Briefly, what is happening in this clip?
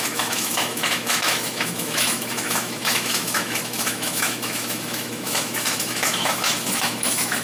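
A small dog and kittens scuffling in play: irregular quick clicks and taps of claws and paws on a hard floor.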